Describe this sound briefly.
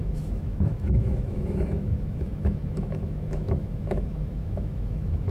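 Hand embroidery in progress: a needle and thread pierce and are drawn through taut fabric, with a few scattered soft taps and thumps as the hand works. A low steady hum runs underneath.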